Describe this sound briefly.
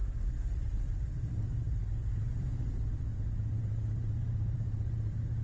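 Truck engine running at low speed while the truck creeps onto a ferry's vehicle deck, heard from inside the cab.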